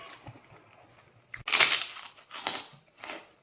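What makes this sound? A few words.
chewing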